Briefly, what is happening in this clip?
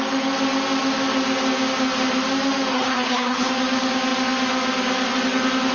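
Drone's electric motors and propellers humming steadily, as picked up by the camera carried on board.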